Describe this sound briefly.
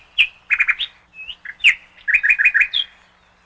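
Small songbirds chirping: quick runs of high tweets in bursts.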